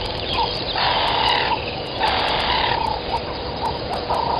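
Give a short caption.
Wildlife calls at a waterhole.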